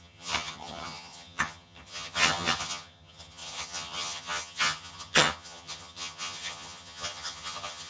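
Seashells clicking and clattering against each other inside a plastic zip-top bag as a child shakes it, opens the zipper and reaches in, with crinkling of the plastic and a few sharper clicks.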